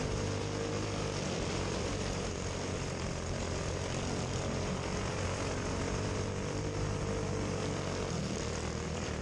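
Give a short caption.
Go-kart engines running at speed on a dirt track, their buzzing pitch rising and falling as they accelerate and lift.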